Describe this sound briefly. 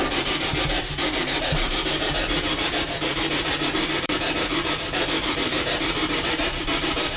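Spirit box, a radio sweeping rapidly through stations, giving out continuous choppy, rasping static.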